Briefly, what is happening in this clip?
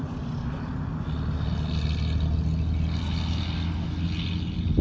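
Road train's diesel engine pulling away under power, a steady drone that gradually fades as the truck moves off down the road.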